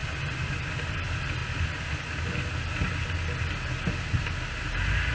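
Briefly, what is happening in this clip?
Jeep running on an off-road trail: a steady low engine and road rumble with a few scattered knocks and rattles.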